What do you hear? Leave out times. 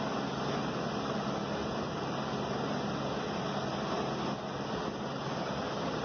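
Helicopter hovering, its rotor and engine running steadily, over the continuous rush of a flash flood tearing through a rocky canyon.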